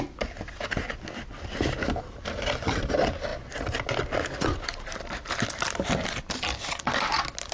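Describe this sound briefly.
A cardboard camera box being opened and its packaging handled: a run of irregular scrapes, taps and rustles of cardboard and plastic bags.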